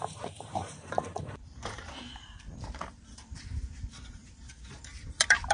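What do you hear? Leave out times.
A spoon beating eggs in a small aluminium bowl.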